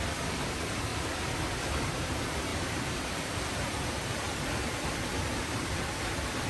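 Awosting Falls, a 60-foot waterfall plunging into a pool: a steady rush of falling water.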